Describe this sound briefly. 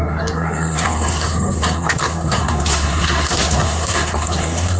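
Ford F-250 pickup's engine running at low speed, heard inside the cab as the truck pushes through tall brush, with stems and branches crackling and scraping against the body.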